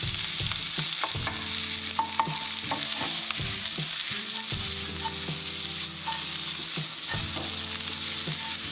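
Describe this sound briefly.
Leeks and onion sizzling in hot oil in a wok, stirred and tossed with a wooden spatula. The steady sizzle is broken by many quick scrapes and taps of the spatula against the pan.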